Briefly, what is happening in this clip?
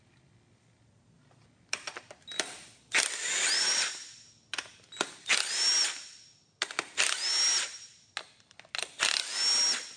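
Cordless drill backing out the ignition coil pack bolts on an LS3's valve cover.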